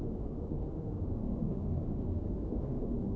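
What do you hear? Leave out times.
Underwater ambience: a steady, low, muffled rushing wash of water.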